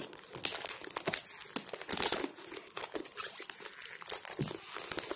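Clear plastic wrap crinkling and tearing as it is picked at and peeled off a cardboard perfume box: a dense run of small, irregular crackles.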